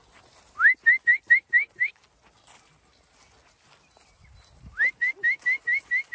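Shepherd whistling to drive the ewe flock in: two runs of short, clipped notes, about five a second, each run opening with one rising note. The first run comes about half a second in, the second about four and a half seconds in.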